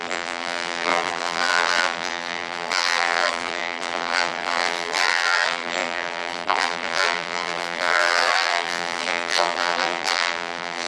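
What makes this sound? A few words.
hand tool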